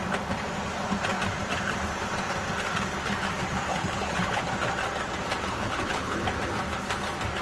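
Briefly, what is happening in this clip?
OO gauge model Class 37 diesel hauling a train of oil tank wagons past, with a steady mechanical running hum and many small clicks of wheels over the track.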